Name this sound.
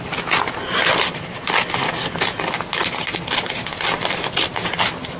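paper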